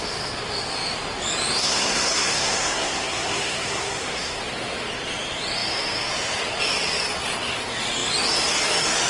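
The brushless motor and drivetrain of a 1/10 electric RC car whine as it drives on concrete, climbing in pitch as the car speeds up, about a second in and again near the end. The motor is running sensorless, with its sensor cable unplugged. A steady hiss sits underneath.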